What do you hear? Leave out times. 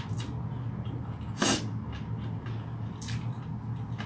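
Close-up eating sounds of a person eating rice with her fingers: wet chewing and lip-smacking clicks.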